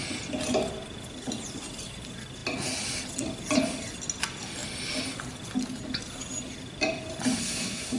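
Black adhesive tape being pulled off its roll in a few short, rasping pulls and wound around the steel handle of a leaf-spring slapper, with small knocks of the steel against the metal bench.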